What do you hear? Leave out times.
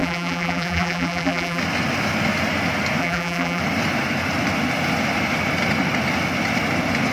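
Yanmar AW82V rice combine harvester running steadily as it cuts and threshes rice, its engine and threshing machinery growing louder as it comes closer.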